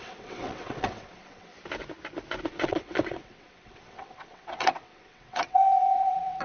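Rustling and handling noise, then a couple of sharp clicks. After that the car's dashboard warning chime starts about five and a half seconds in: a clear single-note ding that repeats about once a second, each one fading before the next.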